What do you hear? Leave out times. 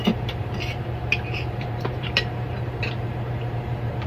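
Spoons and forks clinking and scraping on plates during a meal: scattered, irregular light clinks. A steady low hum runs underneath.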